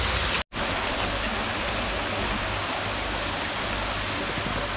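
Steady sizzling of pork cooking on a moo kata grill-hotpot. All sound cuts out for a split second a little over half a second in.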